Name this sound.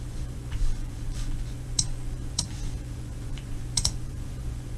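clicks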